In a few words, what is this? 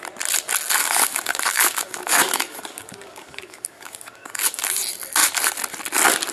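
card pack wrapper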